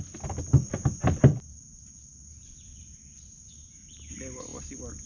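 A quick run of sharp knocks in the first second and a half, then a steady high insect drone over a low rumble, with faint voices near the end.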